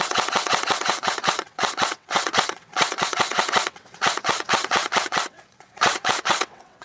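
Airsoft guns firing in rapid full-auto bursts: a long string of sharp cracks, then several shorter bursts with brief pauses between them.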